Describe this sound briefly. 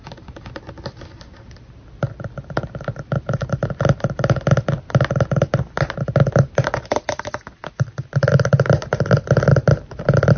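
Fingernails tapping quickly on a plastic toner bottle and its flip-top cap, in dense flurries of clicks.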